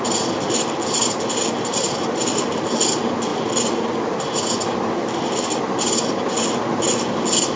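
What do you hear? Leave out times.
Tail servo mount of a CopterX 450 helicopter being worked back and forth on its carbon tail boom.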